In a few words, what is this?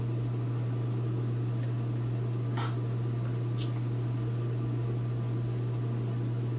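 hum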